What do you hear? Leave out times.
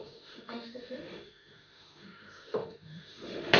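Rattan sword blows landing on shields and armour in a heavy-armour combat bout.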